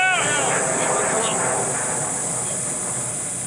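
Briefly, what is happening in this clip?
First-stage motor of an amateur two-stage rocket igniting at liftoff.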